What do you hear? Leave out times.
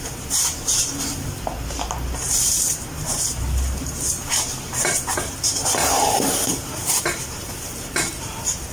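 Rustling and scratching from hand-sewing curly hair wefts onto a wig cap: needle and thread pulled through the cap and hair in short, irregular strokes, with a few fuller handling sounds now and then.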